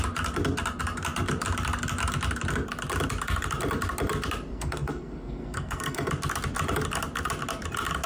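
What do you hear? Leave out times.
Steady typing on a Royal Kludge RK87 mechanical keyboard: a continuous stream of crisp key clacks, broken by a few short pauses.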